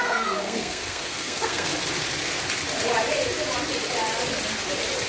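Talking voices, among them a high child's voice at the start, fainter talk in the middle and a voice again at the end, over a steady background hiss.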